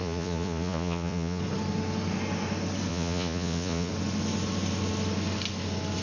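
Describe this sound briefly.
Amphibious excavator's diesel engine running steadily with a constant whine from the machine, while the bucket works through brush and tree trunks, giving a few sharp knocks and cracks.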